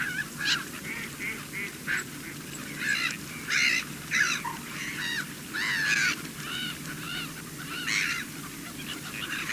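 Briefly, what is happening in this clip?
A flock of wetland birds calling continuously: many short, overlapping, wavering calls, over a steady low background rumble.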